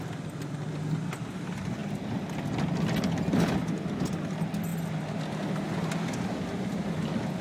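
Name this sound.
jeep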